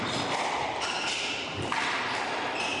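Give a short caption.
Squash rally on a wooden court: the ball cracking off rackets and the walls, players' shoes squeaking sharply on the floorboards, and running footsteps.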